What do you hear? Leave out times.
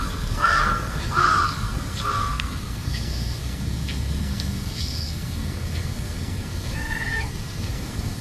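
A crow cawing.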